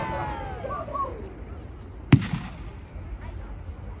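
Brothers 'Juggernaut' 500-gram consumer fireworks cake firing: the previous shot fades out at the start, and a single sharp report comes about two seconds in.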